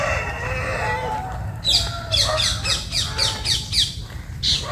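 Village birds calling: a chicken clucking, then a rapid run of short, falling high chirps from a bird, about four a second, over a low steady rumble.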